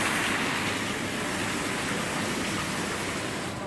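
Indoor rain-curtain waterfall: thin streams of water falling from the ceiling and splashing into a basin, a steady hiss of falling water that eases slightly near the end.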